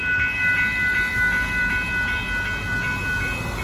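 Railroad grade crossing warning bell ringing in a steady, rapid pulse of about three strokes a second, falling silent just before the end, over the low rumble of a slow freight train at the crossing.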